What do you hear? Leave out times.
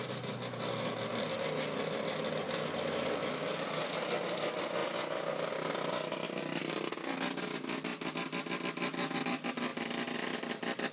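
Mazda 13B peripheral-port rotary engine running loud, with a rapid pulsing exhaust note.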